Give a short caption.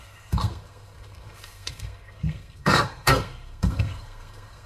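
Perforated metal spatula scraping and knocking against a wok while lamb and onions in tomato puree are stirred, over a soft sizzle of frying.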